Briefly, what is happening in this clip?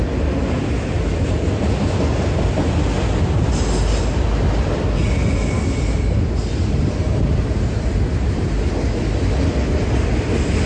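Cars of a freight train rolling past: a steady rumble of steel wheels on rail, with a few stretches of higher wheel squeal and rattle.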